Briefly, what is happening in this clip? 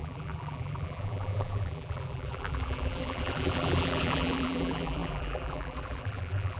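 JCB 3DX backhoe loader's four-cylinder diesel engine running steadily as the machine drives along a road.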